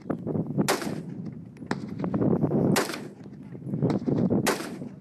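AR-15-style semi-automatic rifle fired three times, single shots about two seconds apart.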